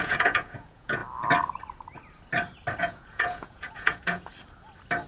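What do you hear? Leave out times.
Zebra dove cooing.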